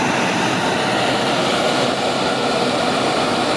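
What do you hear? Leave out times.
Heavy Mitsubishi Fuso Super Great truck's diesel engine running loud and steady under full load, straining on a steep climb it cannot make.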